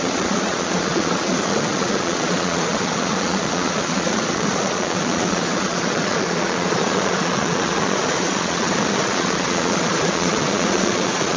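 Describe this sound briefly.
Steady sound of flowing river water, an even hiss that stays constant throughout.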